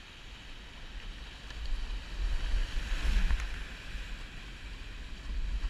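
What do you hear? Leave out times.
Whitewater of a steep river rapid rushing steadily.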